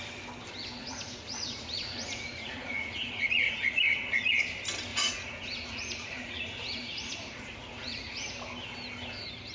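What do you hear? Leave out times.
A bird chirping in recurring bouts of quick high notes, mixed with three sharp clinks of a steel spatula against an iron kadhai as the curry is stirred. A faint steady hum runs underneath.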